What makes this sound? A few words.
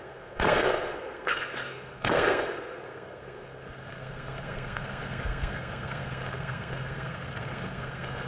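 gunshots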